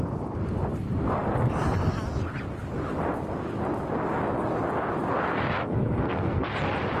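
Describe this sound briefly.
Wind rushing and buffeting over a phone's microphone while riding fast along a street, a heavy steady noise.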